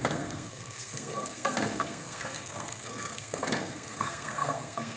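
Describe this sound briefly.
Food frying in oil in a steel pot, sizzling steadily.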